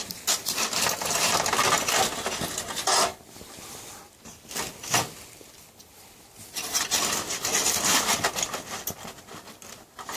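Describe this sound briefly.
Foil windscreen crinkling and rustling, with light clinks of a metal pot, as the pot is handled and lifted off a small wax stove. The noise comes in several bouts with short quiet gaps.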